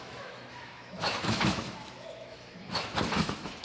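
A gymnast bouncing on a trampoline: two landings on the bed, each a sudden thump with a brief spring rattle, about two seconds apart.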